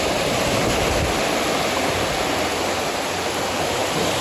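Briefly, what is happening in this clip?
Small sea waves breaking and washing up a sandy shore in shallow surf: a steady rushing wash that swells and eases as each wave comes in.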